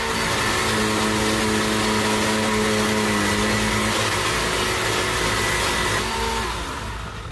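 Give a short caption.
Worx WG368E 40V cordless electric chainsaw with a 14-inch bar, cutting branches.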